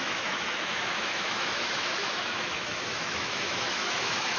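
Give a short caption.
Steady rushing and splashing of pool water, building slightly.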